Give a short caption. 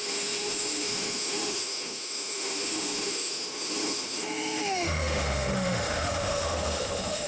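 Wood lathe spinning up.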